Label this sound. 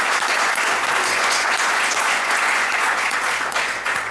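applause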